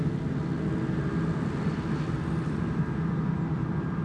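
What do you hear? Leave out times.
Claas Jaguar 840 self-propelled forage harvester chopping maize under load, its engine and chopper running in a steady drone together with the tractor pulling the trailer alongside.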